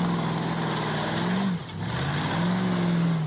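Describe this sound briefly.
Off-road tube-frame buggy's engine revved hard under load.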